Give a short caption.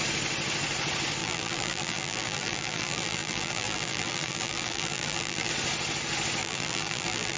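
Band sawmill running steadily, its band-saw blade ripping lengthwise through a log.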